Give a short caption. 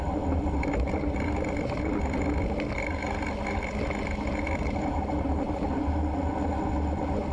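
Wind buffeting the microphone of a camera mounted on a moving mountain bike, over steady tyre and road rumble, with a few sharp rattling clicks.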